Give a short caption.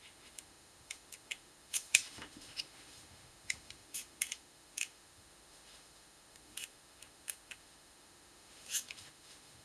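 Hand tools clicking and tapping as wire is bent with locking pliers and needle-nose pliers: scattered small metallic clicks.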